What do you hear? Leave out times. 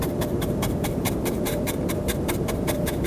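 Paintbrush working on a stretched canvas in quick short strokes.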